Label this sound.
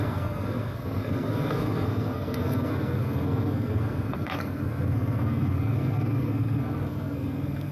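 vehicle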